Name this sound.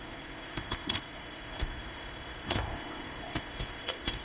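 stylus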